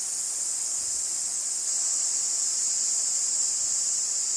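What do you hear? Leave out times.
Dense, steady, high-pitched insect chorus ringing from the coastal vegetation.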